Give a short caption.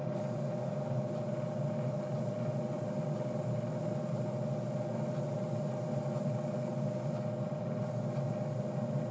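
Spray booth extractor fan switching on.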